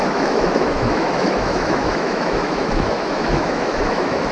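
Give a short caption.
Steady rush of a shallow river's current running over stones.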